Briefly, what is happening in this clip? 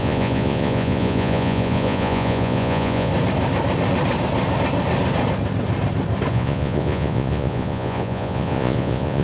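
Two passenger trains passing at speed on adjacent tracks, heard from the open door of a moving train.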